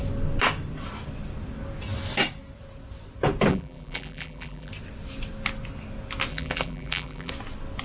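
Light clicks and knocks from kitchen things being handled: a few sharp separate clicks in the first half, then a quick run of lighter ticks near the end.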